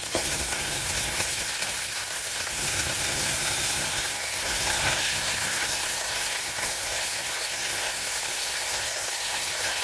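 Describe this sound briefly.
Choy sum greens sizzling in hot oil in a nonstick pan as they stir-fry and wilt.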